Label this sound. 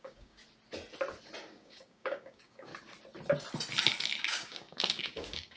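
kittens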